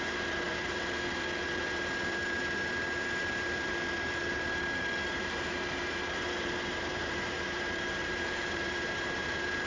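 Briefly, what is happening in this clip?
UH-60 Black Hawk helicopter in cruise flight, heard from inside the cabin: its two turboshaft engines and rotor drive give a loud, steady rushing noise with a constant high whine over it.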